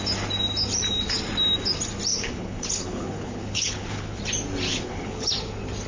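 Small birds chirping faintly. A run of short, even high whistles comes in the first two seconds, then scattered brief chirps.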